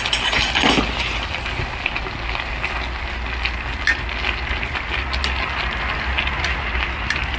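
Large can of solid fuel burning under a pot of boiling ramen: a low steady flame rumble with scattered sharp crackles like burning firewood, the loudest about half a second in.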